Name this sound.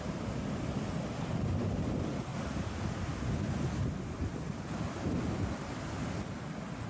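ocean surf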